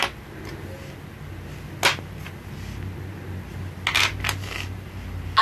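A few light clicks, then near the end a LEGO Mindstorms EV3 brick's speaker plays its recorded voice saying "blue" once, a short, loud word: the colour sensor has detected a blue piece.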